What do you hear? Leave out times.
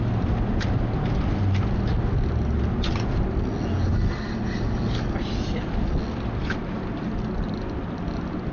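Steady low engine hum.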